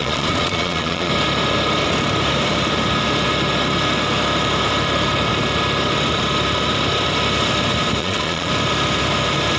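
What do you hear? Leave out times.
Steady running noise of a motor vehicle on the move, engine and road noise together.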